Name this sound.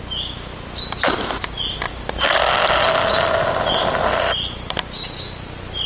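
animal chirps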